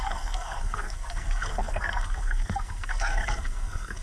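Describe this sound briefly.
Water heard through an underwater camera: a steady, muffled deep rush with irregular crackling and bubbling.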